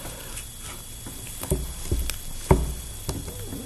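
A few faint clicks and light taps from gloved hands pushing dissecting pins through a preserved dogfish into the dissecting pad beneath.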